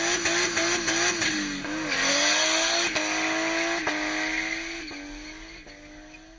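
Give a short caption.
Red Toyota Supra doing a burnout: the engine is held at high revs.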